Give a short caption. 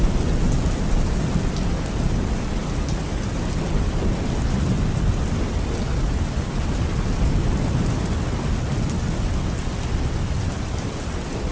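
Heavy rain falling steadily.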